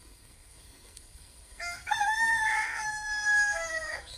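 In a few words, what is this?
rooster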